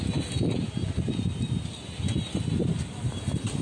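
Wind buffeting the microphone outdoors: irregular low rumbles with no other clear sound.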